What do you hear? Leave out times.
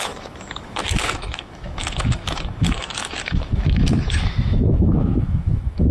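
Clicks, crackles and rustling of hands and metal pliers working a lure out of a caught fish's mouth.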